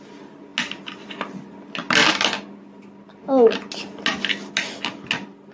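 A child's spoon tapping and scraping on a plastic plate: several sharp clicks, the loudest about two seconds in and a quick run of them near the end. A short voice sound about three seconds in, over a steady low hum.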